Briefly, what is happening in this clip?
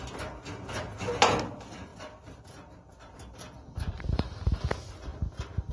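Scattered clicks and knocks of multimeter test probes and wire terminals being handled against the dryer's metal heater housing.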